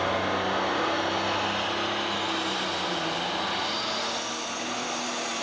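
Super stock pulling tractor's turbocharged diesel engine running flat out under heavy load while it drags the sled. The engine note holds steady, then shifts about halfway through.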